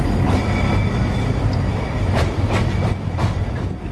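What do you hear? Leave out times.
Great Orme Tramway's cable-hauled tramcar running on its rails: a steady low rumble with irregular sharp clacks from the wheels and track.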